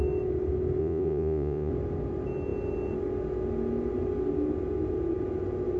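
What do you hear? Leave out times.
Ship's deck crane working a coal grab: a steady machinery hum over a low rumble, with the hoist winch's whine gliding up and down in pitch as the grab is lowered and hoisted in the hold.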